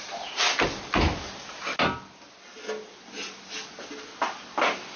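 Hands working on a car's rear window surround and glass, giving a series of separate knocks and clunks with some rubbing between them. The loudest knock comes about a second in.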